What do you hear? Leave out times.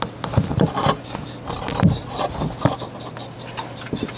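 Handling noise from the phone that is filming.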